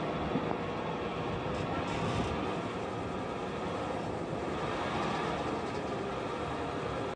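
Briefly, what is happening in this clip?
Zip-line trolley running along its steel cable.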